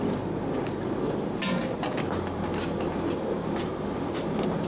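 Industrial laundry machines running: a steady mechanical noise, with a sharp knock about one and a half seconds in and several lighter knocks after it.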